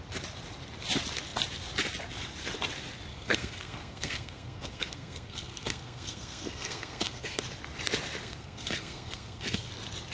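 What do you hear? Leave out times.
Footsteps crunching and rustling through dry fallen leaves and twigs on a woodland path, in an irregular run of short crackles.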